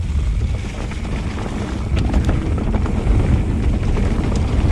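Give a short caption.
A mountain bike riding fast down a dirt trail strewn with leaves: tyres rolling over dirt and leaves, wind rushing on the bike-mounted camera, and the bike rattling over the bumps.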